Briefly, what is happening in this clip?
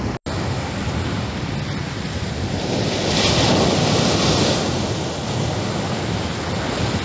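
Sea waves breaking and surf washing up a sandy beach, swelling and ebbing in several long surges, with wind buffeting the microphone.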